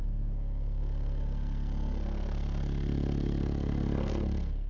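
35 Hz test tone played at high power through a 12-inch NVX VCW122 subwoofer in a sealed box with Earthquake Slaps M-12 passive radiators: a steady, very loud deep hum. Buzzing and rattling grow as the amplifier output climbs toward about 5,900 watts. A sharp click comes just before the tone drops off near the end.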